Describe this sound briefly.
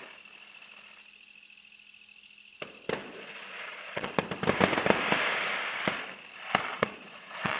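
Fireworks bursting.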